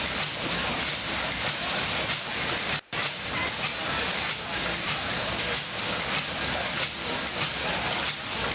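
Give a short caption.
Steam engine running.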